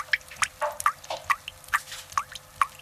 water dripping from a leaky faucet into a pan of water